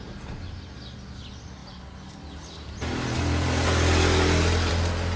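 A motor vehicle engine comes in suddenly about two and a half seconds in and runs with a steady low drone, over faint bird chirps and a low hum.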